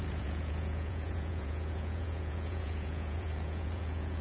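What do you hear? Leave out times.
Mahindra 475 diesel tractor engine running steadily under load while it drives a paddy thresher, a deep hum mixed with the thresher's constant whirring noise.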